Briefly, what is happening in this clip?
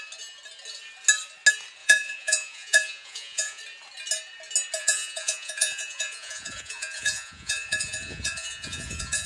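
Cowbells on grazing livestock clanking irregularly and ringing, many strikes in close succession.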